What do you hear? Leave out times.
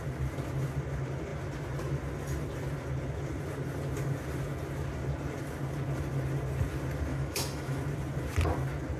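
Steady low hum of a kitchen appliance.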